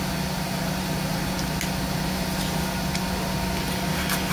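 Steady low electrical hum and hiss, with one sharp small click about two seconds in and a couple of fainter ticks later, from hands handling and prying at the plastic case of a small action camera.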